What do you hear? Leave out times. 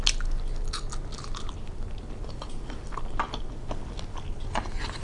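A person chewing crunchy shrimp tempura close to a clip-on microphone, with irregular crisp crunches through steady chewing.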